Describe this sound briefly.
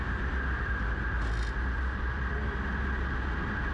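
Steady, loud rumbling noise of a chair lift ride, deepest at the low end.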